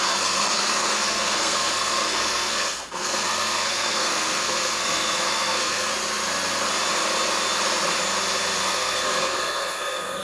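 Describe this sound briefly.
Countertop blender puréeing roasted butternut squash with coconut milk.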